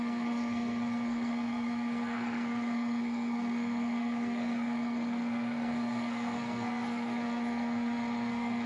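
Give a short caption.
Loud, constant machinery hum of a car ferry's vehicle deck: one steady low drone with overtones.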